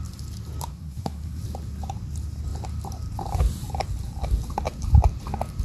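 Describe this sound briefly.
Saint Pyrenees puppy gnawing and chewing on a raw meaty bone.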